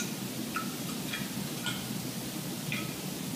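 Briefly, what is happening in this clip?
A kakariki bathing in a shallow glass bowl of water: faint, sparse little splashes and drip-like plinks, about six at irregular intervals, as it dips and flicks water.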